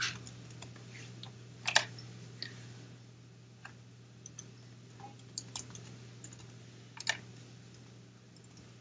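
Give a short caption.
Typing on a computer keyboard with mouse clicks: light, irregular clicks in short runs with pauses between them, over a faint steady low hum.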